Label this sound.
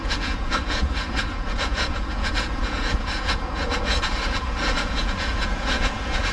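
footsteps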